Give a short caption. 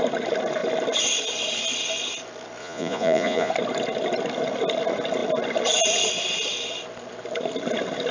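Scuba regulator breathing underwater.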